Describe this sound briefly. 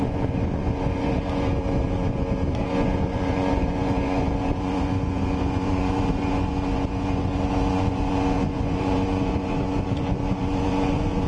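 Small single-cylinder sport motorcycle engine running at a steady cruise, its pitch holding level, heard from on the bike over a constant rush of wind and road noise.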